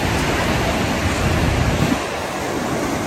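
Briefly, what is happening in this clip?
Steady rush of ocean surf washing around rocks, with wind buffeting the microphone.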